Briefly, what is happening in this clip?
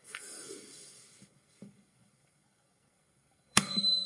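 A sharp click as the cooker's wall switch is flipped on.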